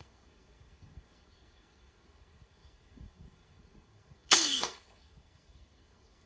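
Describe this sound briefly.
Hunting slingshot rifle fired with a metal fishing dart on a line.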